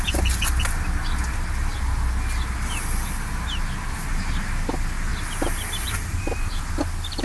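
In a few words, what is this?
chicken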